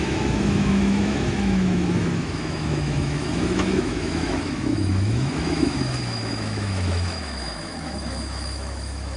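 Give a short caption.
Nissan Patrol's twin-turbo BMW M57 straight-six diesel working under load on a muddy off-road climb, its revs rising and falling over and over.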